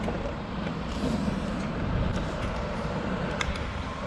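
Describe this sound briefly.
City street traffic heard from a moving bicycle: a steady wash of passing cars.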